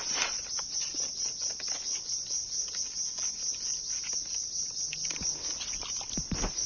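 Steady high-pitched chirring of insects, with scattered knocks and rustles of stones and leaf litter being handled.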